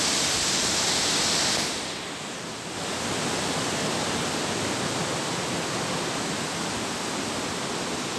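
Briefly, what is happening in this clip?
Water rushing over boulders in a shallow rocky stream, a steady hiss of small cascades.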